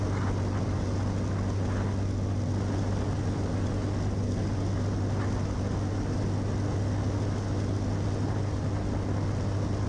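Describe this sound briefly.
Motorcycle engine running at a steady cruising speed, its low drone holding an even pitch throughout, under a constant rush of wind and road noise.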